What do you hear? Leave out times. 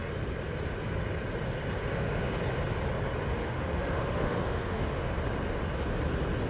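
Ocean surf washing onto a sandy beach.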